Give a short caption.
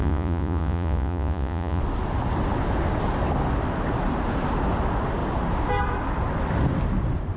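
City street traffic heard while riding, under a steady low rumble of wind on the microphone.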